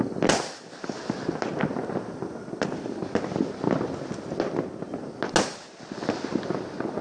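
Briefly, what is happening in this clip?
Many fireworks and firecrackers going off at once: a continuous rattle of bangs and crackles.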